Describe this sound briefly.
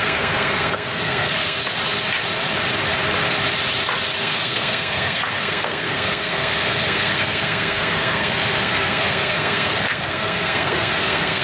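Curry paste and a green seasoning of garlic, ginger, cilantro and thyme sizzling and frying in hot oil in a metal pot, stirred and scraped around with a wooden spoon. The sizzle is loud and steady.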